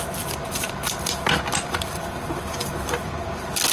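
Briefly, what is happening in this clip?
A deck of tarot cards being handled and shuffled by hand: scattered light taps and rustles.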